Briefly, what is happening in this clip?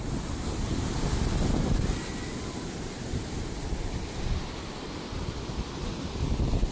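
Ocean surf breaking and foam washing up the sand, with wind buffeting the microphone in gusts.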